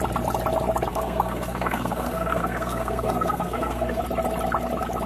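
Air bubbling up through the water inside a floating SURF4 algae scrubber, driven by its air pumps: a steady fizzing, crackling gurgle. A steady hum runs underneath.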